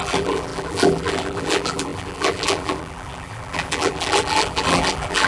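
Hands working a wiring harness and its rubber grommet free of a 1985 Chevy K10's dash frame: irregular rubbing and scraping with short clicks of wires and plastic against metal.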